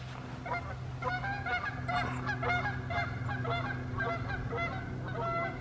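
A flock of geese honking, many short calls overlapping one another from about a second in.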